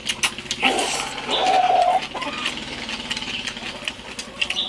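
Two people eating from rice bowls: chewing and mouth noises, with short clicks of chopsticks against bowls, over a steady low hum like a running motor. A louder pitched sound about a second in lasts roughly a second.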